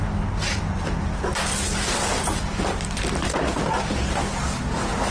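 Handling noise from a tactical armour backpack: its straps and fabric rustling, with a few soft knocks as it is lifted up to be put on, over a steady low hum.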